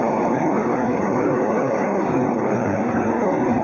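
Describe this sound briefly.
A Cessna aircraft's engine and propeller running steadily in flight, heard from inside the cabin as an even, unchanging noise.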